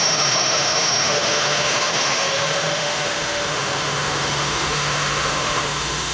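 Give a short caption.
Belt grinder running steadily while the steel edge of a knife blank cut from an old saw blade is ground against the abrasive belt, throwing sparks.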